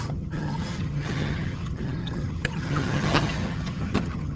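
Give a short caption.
Wind rumbling on the microphone over small lapping of shallow lake water at the bank, with a few faint brief splashes as a released bass swims off.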